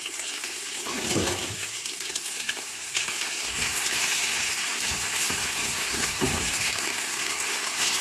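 Potato fingers sizzling as they fry in hot oil in a frying pan, a steady hiss that grows louder about two and a half seconds in, with a few low knocks from handling in the pan.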